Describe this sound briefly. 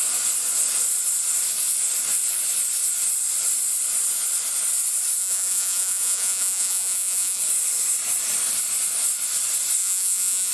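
Spray welding torch flame hissing steadily as it heats a cast iron cylinder head to a red glow.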